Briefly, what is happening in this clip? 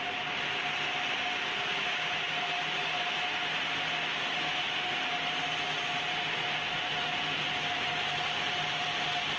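Spinning-mill frames running: a loud, steady machine whir of many spindles and rollers, with one constant high tone running through it.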